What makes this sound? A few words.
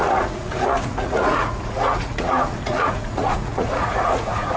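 spatula stirring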